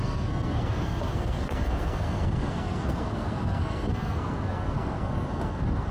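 Wind rumbling on the microphone, with faint outdoor street noise beneath it and a single light click about one and a half seconds in.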